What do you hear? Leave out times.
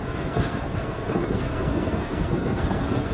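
Diesel-hauled passenger train running, heard from on board: a steady rumble of wheels on rail with rushing air.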